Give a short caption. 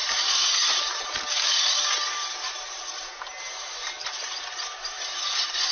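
Fiskars StaySharp Max push reel mower cutting grass: its spinning reel makes a faint whirring, rasping swish that swells and fades again and again as the mower is pushed back and forth.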